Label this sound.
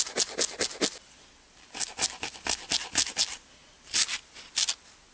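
felting needle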